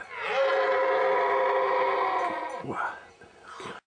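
Red deer stag roaring: one long, steady, loud call lasting about two and a half seconds, then a shorter falling call near the end.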